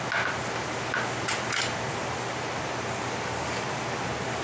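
About five sharp clicks and knocks in the first two seconds as the reassembled Marlin Model 795 .22 rifle is handled, over a steady background hum.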